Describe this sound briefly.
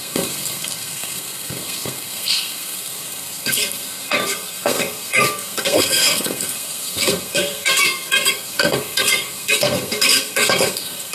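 Sliced onions frying in oil in a metal pot with a steady sizzle.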